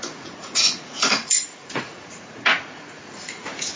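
Small steel parts clicking and clinking as the Autodrive's actuating assembly (lock nuts, set screws, threaded sleeve) is undone by hand with a small tool: about half a dozen separate sharp clicks, one ringing briefly.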